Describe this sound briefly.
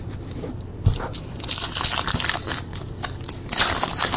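Foil trading-card pack wrappers being torn open and crinkled by hand, in three long bursts, with scattered light clicks and taps from cards being handled in between.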